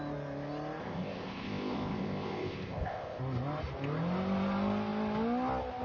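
A small open trials car's engine revving hard under load as it climbs a steep muddy slope, its pitch rising and falling several times with the throttle, then dropping away near the end.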